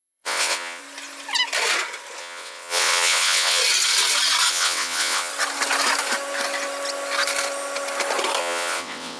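After about a second of silence, an electric pallet jack moving over a concrete warehouse floor: a steady motor hum with rattling and clattering, loudest for a couple of seconds about three seconds in.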